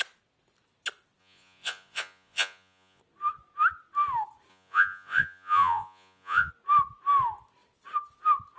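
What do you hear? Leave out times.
Whistling in short phrases of up-and-down gliding notes, with sharp clicks scattered between and among them.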